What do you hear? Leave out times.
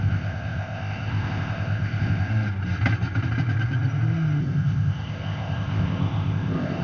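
Rallycross car engine heard from inside the stripped, caged cabin while it is driven hard on track, loud and steady under load.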